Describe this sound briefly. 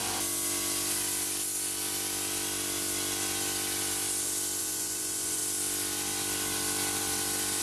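Compressed-air spray gun hissing steadily as varnish is sprayed onto wooden tabletops. A steady hum of several tones lies underneath and shifts in pitch a few times.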